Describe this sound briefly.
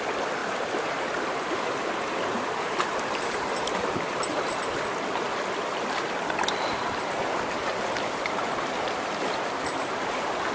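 Shallow stream running over stones, a steady babbling of water.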